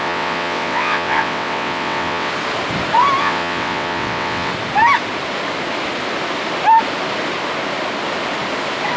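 Steady surf on a rocky shore, with several short, high yelping calls from young northern elephant seals spread through it. The loudest call comes a little past the middle.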